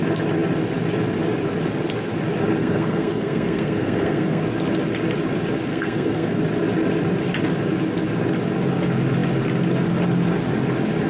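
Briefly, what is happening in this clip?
Spring-roll-wrapped fermented cassava rolls deep-frying in hot oil in a pan: a steady bubbling sizzle with scattered small crackles.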